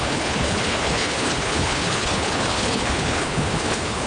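Steady rushing of a waterfall pouring into a rock pool, an even hiss with no breaks.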